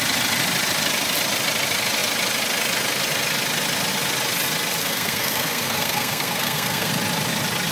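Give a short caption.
BMW 520d saloon's two-litre four-cylinder turbodiesel idling steadily.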